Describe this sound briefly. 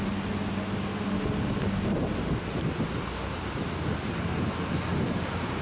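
Wind buffeting the camera's microphone in wet, stormy weather, a rough rumbling noise that comes in gusts.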